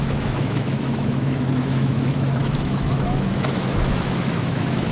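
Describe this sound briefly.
Boat engines running with a steady low drone, over strong wind buffeting the microphone and the wash of rough water.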